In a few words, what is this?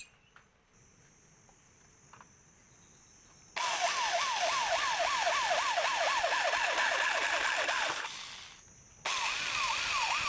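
drill, angle grinder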